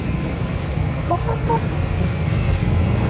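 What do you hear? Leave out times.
Chickens calling: a few short, clipped clucks.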